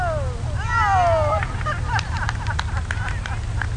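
Two drawn-out animal calls, each falling steeply in pitch, one at the start and a louder one about a second in, followed by a few scattered sharp clicks, over a steady low rumble of wind.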